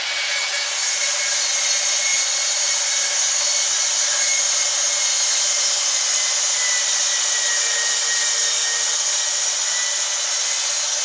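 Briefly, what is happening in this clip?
Band saw mill running and ripping a log lengthwise: a steady, loud whining hiss of blade through wood.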